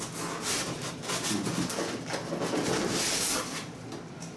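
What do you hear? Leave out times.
Polystyrene foam packing inserts being worked loose and lifted out of a large cardboard TV carton: irregular rubbing and scraping of foam against cardboard, with a few louder bumps.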